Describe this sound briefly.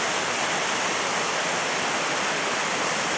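Waterfall: a narrow single fall of water dropping over a rock ledge into a rocky stream, rushing steadily and evenly.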